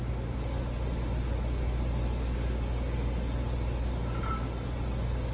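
Dreo Nomad One tower fan running on its lowest speed, a steady, quiet rush of air with a low hum.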